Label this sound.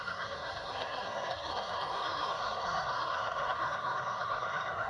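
model train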